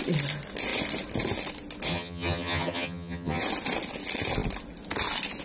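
Plastic snack wrappers crinkling in irregular bursts as small packets are handled and packed into a bin.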